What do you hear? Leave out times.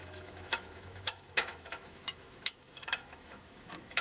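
Hand ratchet clicking in irregular runs of quick sharp clicks, working loose the 15 mm bolts on a serpentine belt tensioner.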